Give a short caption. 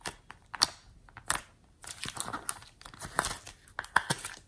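Thick fluffy slime being squeezed, stretched and folded by hand, giving dense, irregular sticky crackles and pops.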